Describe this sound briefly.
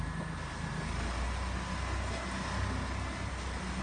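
Pro-Drive 36 hp mud motor running steadily under power, driving the boat along. It holds an even, unbroken note.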